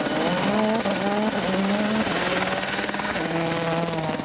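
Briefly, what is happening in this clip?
Rally car engine revving hard, its pitch climbing and dropping again and again as it shifts through the gears.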